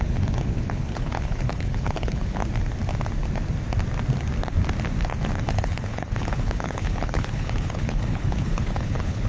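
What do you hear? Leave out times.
Steady rain falling, with many sharp individual drop hits over a deep, constant rumble.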